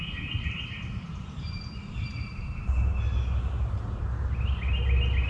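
A songbird singing a phrase of about six quick repeated high notes, once at the start and again near the end, over a low rumble that grows louder about halfway through.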